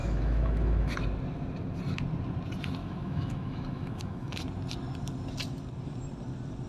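Low rumble of a taxi heard from inside its cabin, loudest for the first second or so and then steadier as the car rolls up to stopped traffic. Scattered light clicks and ticks come at uneven intervals.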